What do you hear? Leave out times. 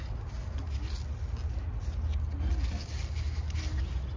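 Rustling and scraping of cucumber leaves and vines brushing against a handheld phone as it is pushed in among the plants, over a steady low rumble.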